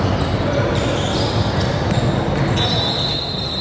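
Basketball bouncing on a hardwood gym floor with scattered thuds, over a hubbub of players' and spectators' voices echoing in a large gym. A high squeak comes in near the end.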